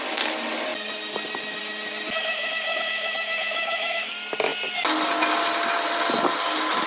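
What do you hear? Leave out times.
A run of different power tools working wood, changing abruptly several times.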